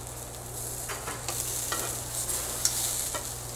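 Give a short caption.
Meat sizzling on a hot tabletop barbecue grill, a steady hiss, with metal tongs clicking against the grill and plate several times. A steady low hum runs underneath.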